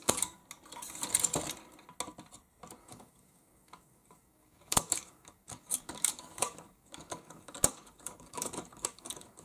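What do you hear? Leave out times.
Pliers and small plastic parts handled against a plastic RC truck chassis: irregular clicks, taps and scraping rustles.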